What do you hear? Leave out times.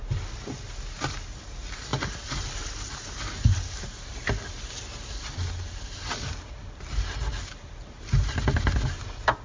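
A cloth wiping and rubbing a wooden drawer, in short rough strokes with scattered light knocks and scrapes.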